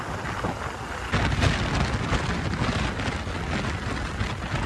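Riding a motorcycle at road speed: steady wind rush buffeting the microphone over engine and tyre noise, getting louder a little over a second in.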